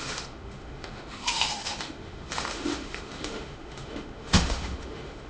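Close-miked eating sounds: crunchy bites of fried takeout chicken with paper napkin rustling. Several sudden crunches and clicks, the loudest a hard crunch with a thump about four seconds in.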